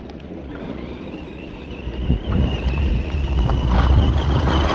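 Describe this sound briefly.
Vintage Tamiya Blackfoot 1/10 RC monster truck driving on gravel: a steady high whine from its brushed Speedworks 350 motor and gears, with tyres crunching on loose gravel.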